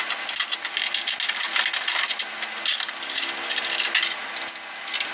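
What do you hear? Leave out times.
Plastic scooter body panels and small parts being handled and fitted back on by hand: an irregular run of clicks, knocks, rattles and rubbing of plastic, busiest in a few spells.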